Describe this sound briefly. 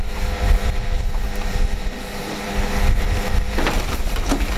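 Heavy diesel engine of a tow truck running steadily as it powers the winch cables on an overturned tractor-trailer, with a steady drone and a deep rumble under it.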